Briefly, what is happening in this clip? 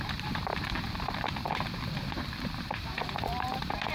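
Large brush-and-branch bonfire crackling, with frequent irregular sharp pops over the steady noise of the flames.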